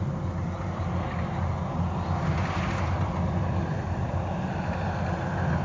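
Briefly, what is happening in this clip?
Yanmar YH850 rice combine harvester running steadily while it cuts the crop: a continuous engine and machinery drone under a hiss.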